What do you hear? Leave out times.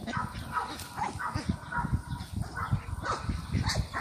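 A mixed flock of domestic ducks and geese calling in many short, repeated quacks and honks while feeding, over a run of low bumping noise.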